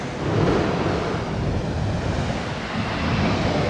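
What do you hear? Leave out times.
Sea surf washing against the shore, with wind buffeting the microphone; the noise swells and ebbs.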